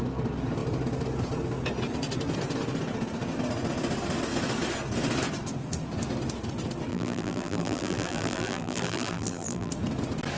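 Hydraulic press running with a steady low machine hum while a leaf-spring leaf is pressed and re-arched, with a few short metal knocks as the leaf is moved on the anvil.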